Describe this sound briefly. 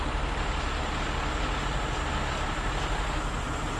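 Heavy diesel tow-truck engines running steadily in a constant drone.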